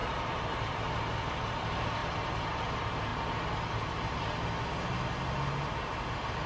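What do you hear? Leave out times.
Heavy diesel truck engine running steadily, heard from inside the cab as a continuous low hum.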